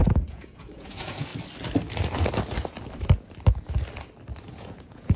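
Rustling and crinkling of packaging being handled, with a string of sharp knocks and taps as things are moved about.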